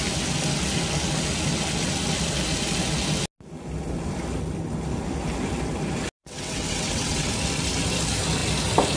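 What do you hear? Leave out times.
Tap water running into a filling bathtub.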